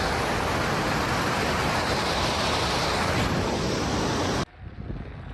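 Loud, steady rush of a waterfall pouring through a rocky gorge. It cuts off suddenly about four and a half seconds in, leaving only faint background.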